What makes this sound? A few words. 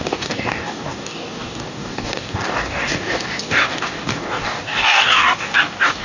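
dog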